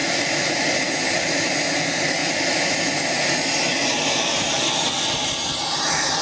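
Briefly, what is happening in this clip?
Small turbine engine of a radio-controlled model jet running, a loud rushing noise with a high whine.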